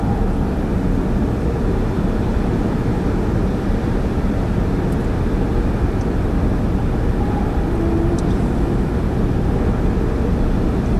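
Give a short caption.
Car cabin noise while driving at motorway speed: a steady low rumble of tyres and engine.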